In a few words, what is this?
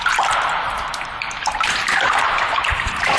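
water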